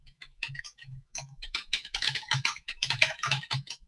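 Typing on a computer keyboard: a quick run of keystrokes that grows denser in the second half and stops just before the end.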